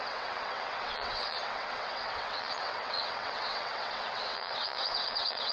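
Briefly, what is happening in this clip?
Small birds chirping in short, high notes.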